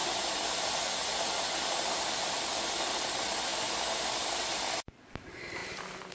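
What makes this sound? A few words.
background hiss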